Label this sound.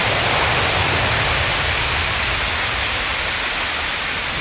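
weir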